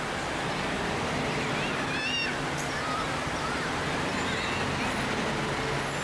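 Steady outdoor background noise with a faint low hum. About two seconds in, a bird gives a short run of high chirps, and a fainter call follows near the end.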